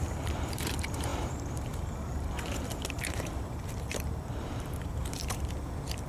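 Close handling noise: scattered light clicks and rustles as a senko soft-plastic worm is handled on the hook, with a few sharper ticks, over a low steady rumble.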